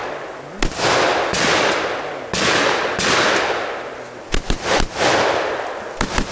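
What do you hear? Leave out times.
AR-15 semi-automatic rifle firing a course of fire: about eighteen sharp shots, some single, others in quick pairs and triples.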